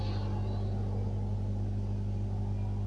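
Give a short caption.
Steady low hum with no change in level.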